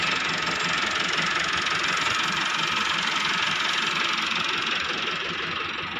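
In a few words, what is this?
tractor engine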